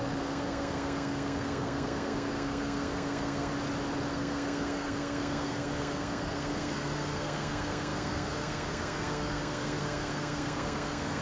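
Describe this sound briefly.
Radio-controlled P-51 Mustang model's motor and propeller running at steady high throttle in flight, heard close up from an onboard camera: a loud, steady drone of constant pitch with wind rush.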